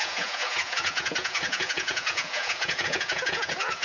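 Pickup truck engine turning over on its starter, jumped by hand under the hood, and sputtering unevenly as it tries to catch: it is running on only about two and a half of its cylinders.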